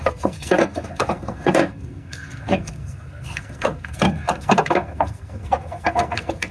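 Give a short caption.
Irregular clicks, knocks and rattles of hands and tools working among the metal lines, plastic parts and wiring around a car's clutch master cylinder, coming in clusters with short pauses between.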